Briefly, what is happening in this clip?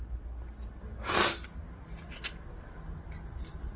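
Football trading cards being handled and flicked through one at a time: light papery slides and flicks.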